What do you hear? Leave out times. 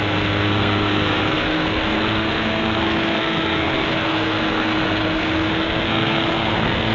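Onboard sound of a radio-controlled model Wilga aircraft in flight: loud rushing wind and the hum of its motor and propeller.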